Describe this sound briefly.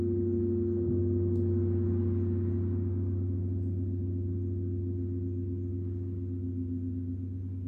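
Gong and singing bowls ringing out after being struck: a low hum and a sustained middle tone slowly fade.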